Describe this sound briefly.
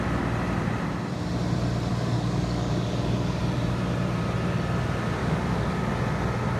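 Cessna 182's piston engine and propeller droning steadily, heard from inside the cabin, with a constant low hum and rushing air noise.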